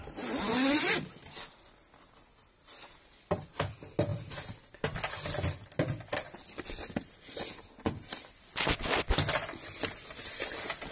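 Handling noise: rustling and irregular clicks and knocks as a hand brushes and tugs at the fabric upholstery lining a boat's cabin side.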